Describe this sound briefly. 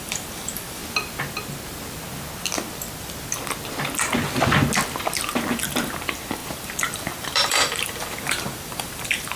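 Close-miked eating sounds: soft, wet chewing and mouth clicks from a mouthful of butter chicken and rice, with a few clinks of a utensil on the plate.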